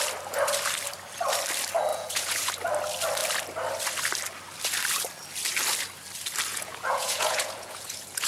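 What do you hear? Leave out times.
A lone rabbit-hunting dog baying over and over as it runs a rabbit's scent trail.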